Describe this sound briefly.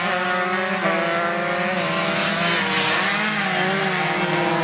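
Several 125cc underbone racing motorcycles running at high revs, their engine notes rising and falling in overlapping whines as the riders accelerate, shift and brake through the corners.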